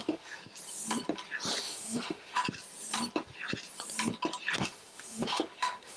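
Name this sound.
bicycle pump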